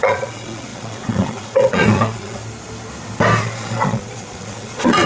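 A metal cooking pot and a perforated metal colander knocking against a stainless steel sink: about five sharp metallic clanks with short ringing, two of them close together near the middle.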